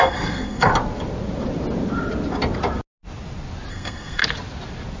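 A few sharp clicks and knocks from hands working rubber hoses and hose clamps in a car's engine bay.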